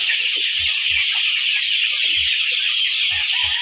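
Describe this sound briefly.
A flock of young gamefowl cockerels clucking and calling softly while they feed, over a steady high-pitched buzz, with scattered soft low knocks.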